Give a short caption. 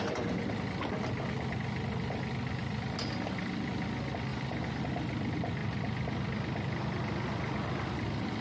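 Kubota U-30-5 compact excavator's diesel engine running steadily as the boom and arm are worked.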